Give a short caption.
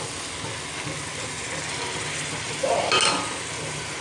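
Chicken, onions and tomatoes sizzling in an open pressure cooker as a wooden spatula stirs them.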